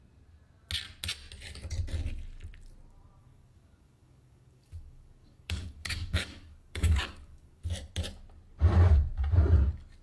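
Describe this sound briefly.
A metal spoon scraping chilli sambal off a cobek mortar into a ceramic bowl, with scrapes and clinks against the mortar and the bowl rim.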